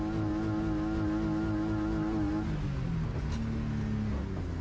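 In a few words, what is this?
car engine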